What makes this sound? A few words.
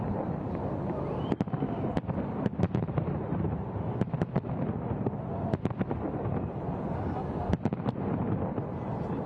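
fireworks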